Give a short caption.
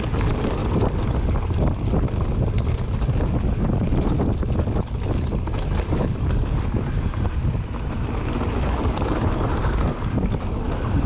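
Wind buffeting the microphone and mountain bike tyres rolling over a packed dirt trail on a descent, with many small knocks and rattles from the bike over bumps.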